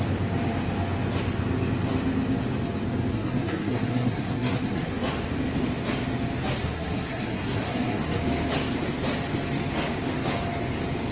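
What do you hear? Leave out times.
Sri Lankan Railways Class M6 diesel locomotive moving off past the platform with its train of coaches. The engine runs with a steady drone and a held whine.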